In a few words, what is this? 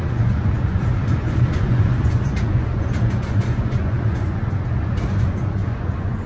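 Ferris wheel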